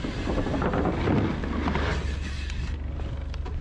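Mountain bike rolling fast down a wooden plank ramp, tyres rumbling over the boards with wind rushing on the helmet microphone, then a loud thump near the end as the rider and bike land on the inflatable airbag.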